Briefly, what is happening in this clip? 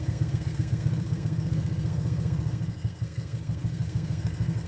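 Honda ATC200S's small single-cylinder four-stroke engine running on its first start after a new intake manifold and spark plug.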